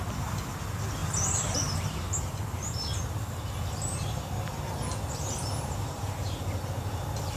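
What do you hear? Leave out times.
Steady low rumble of outdoor background noise, with small birds chirping now and then in short high calls.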